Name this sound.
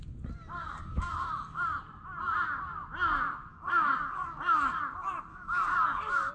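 cat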